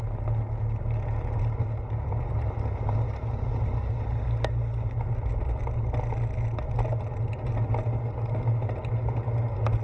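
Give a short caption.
Steady, loud low rumble of a bicycle rolling along, picked up through a handlebar-mounted camera: tyre and handlebar vibration with wind noise, and a few light clicks and knocks scattered through it.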